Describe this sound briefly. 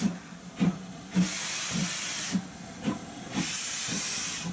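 GWR 2800 class 2-8-0 steam locomotive No. 2857 pulling away from the station.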